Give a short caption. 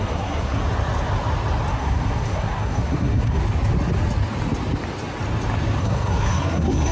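Steady low rumble of idling vehicle engines in stopped traffic.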